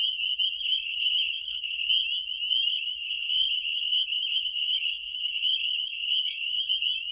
Tumbling Cir, Oakwood, GA, USA - Frogs on a spring evening at Tumbling Creek Woods
Behind the University of North Georgia, a small wetland becomes the venue for a chorus of frogs. I went out there hoping to photograph a heron feeding in a pool, but I came back with this number instead. Recored with Zoom H6 and shotgun mic.